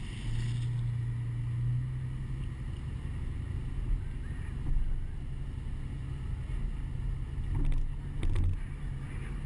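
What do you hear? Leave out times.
Steady low rumble of wind and road noise on a camera strapped to the outside of a moving pickup truck.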